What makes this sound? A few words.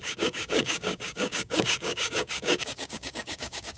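hand saw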